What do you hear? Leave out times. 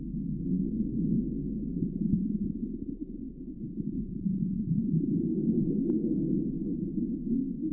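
Muffled, steady low rushing of underwater ambience.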